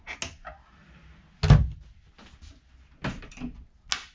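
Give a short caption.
Interior doors and drawers of a travel trailer being opened and shut: irregular sharp knocks and thuds with rustling handling noise between them.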